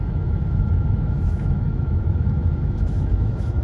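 Car cabin noise while driving slowly: a steady low engine and road rumble.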